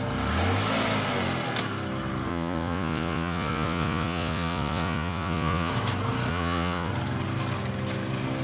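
Motorcycle engine under throttle as the bike is ridden slowly through mud and loose bricks, revving up about a second in, then running steadily.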